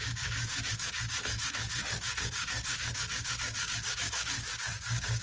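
Abrasive-covered fret crowning tool rubbed fast back and forth along a guitar's metal frets: an even sanding rasp at about six or seven strokes a second.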